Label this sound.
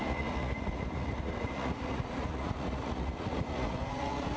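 kart engine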